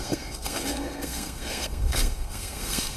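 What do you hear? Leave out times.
A digging tool working soil while potatoes are dug up.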